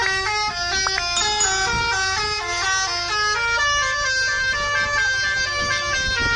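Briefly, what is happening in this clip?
Bus telolet horn, a Basuri V3 multi-tone air horn, playing a fast tune of stepped notes that jump up and down in pitch.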